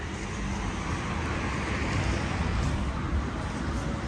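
Street traffic noise: a vehicle's rumble and tyre hiss swelling as it passes, loudest about three seconds in, then easing off.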